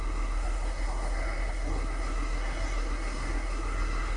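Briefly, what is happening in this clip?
Steady low machine hum with camera-handling rubs and scrapes.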